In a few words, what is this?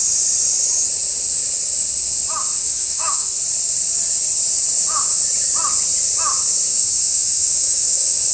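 crow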